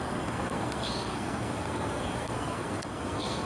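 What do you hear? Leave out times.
Outdoor background noise: a steady low rumble.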